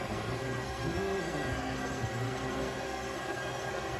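Steady whirring drone of a large electric motor and the cable drive machinery of a cable ride running.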